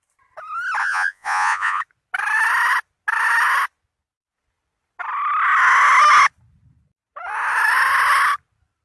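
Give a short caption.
Junglefowl hen giving its cackling mating-solicitation call (ngekek), the call used to lure wild junglefowl.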